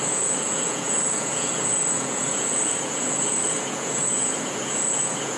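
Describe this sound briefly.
A cricket chirping.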